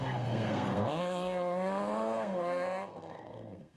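Citroën Saxo rally car engine revving hard, its pitch climbing sharply about half a second in and holding high, then cutting off abruptly about two and a half seconds in.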